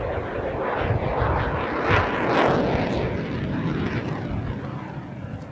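F-22 Raptor's twin Pratt & Whitney F119 turbofan engines roaring on a fly-by. The jet noise swells, is loudest about two and a half seconds in, then fades as the fighter passes.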